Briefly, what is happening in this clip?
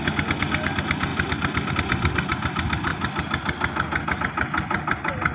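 Diesel engine of a power tiller hauling a loaded trolley, running loud and close.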